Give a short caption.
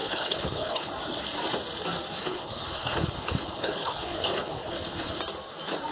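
Metal spatula stirring fried potato and aubergine pieces through a sizzling masala in a kadai, with scattered scrapes and taps of the spatula against the pan.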